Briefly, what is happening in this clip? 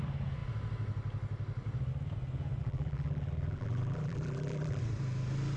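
Motorcycle engine running as the bike is ridden.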